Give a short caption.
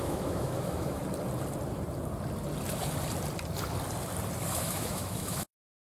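Boeing 747-400 freighter's four jet engines giving a steady low rumble as it climbs away overhead after take-off.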